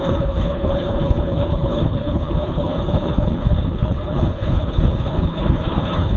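Mountain-bike tandem riding fast on asphalt: steady wind rumble on the bike-mounted camera's microphone, with the knobby tyres humming in a single tone that rises slowly in pitch.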